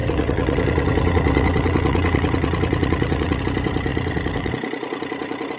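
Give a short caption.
Kioti CK25 tractor's three-cylinder diesel engine running steadily, heard close up in the engine bay.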